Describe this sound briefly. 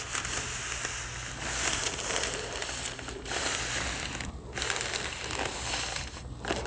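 Parchment paper crinkling and rustling as a household iron is slid back and forth over it on a quilt top, with a hand smoothing the sheet. The rustle comes and goes with each stroke, over a faint low steady hum.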